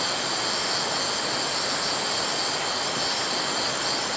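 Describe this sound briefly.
Steady chorus of chirping insects, their pulsing high notes over an even hiss.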